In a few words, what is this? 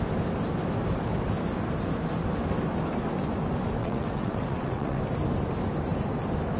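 cricket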